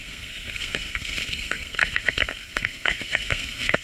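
Dog sled running over a snowy trail behind a husky team: an irregular run of short clicks, creaks and patters, sparse at first and coming thick and fast from about two seconds in.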